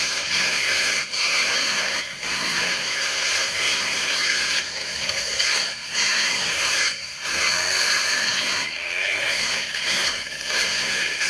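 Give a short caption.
Two-stroke racing snowmobile engine running hard.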